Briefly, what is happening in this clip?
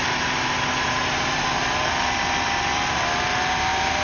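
The 5.7-litre LT1 V8 of a 1994 Buick Roadmaster running with the replaced A/C compressor engaged, its speed raised by hand.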